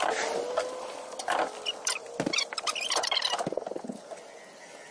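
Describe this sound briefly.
Irregular light clicks and taps, some in quick clusters, over a faint steady tone.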